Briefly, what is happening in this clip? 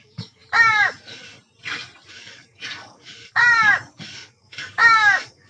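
Crows cawing repeatedly: three loud, harsh caws.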